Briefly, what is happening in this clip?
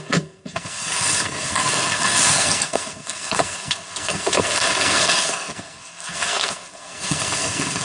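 Sleeping bag and jacket fabric rustling and swishing in irregular bursts as a person shifts in bed and reaches up, with a few soft knocks and sharp clicks.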